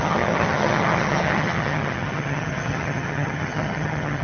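Steady rush of passing freeway traffic, a continuous even noise with no single vehicle standing out.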